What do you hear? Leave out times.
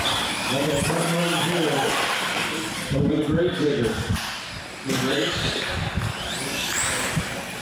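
Radio-controlled monster trucks racing on a concrete floor: electric motors whining with a high pitch that rises as they accelerate, plus tyre and drivetrain noise.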